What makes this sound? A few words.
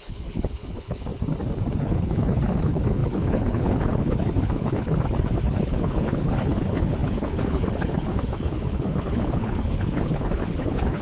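ducted fan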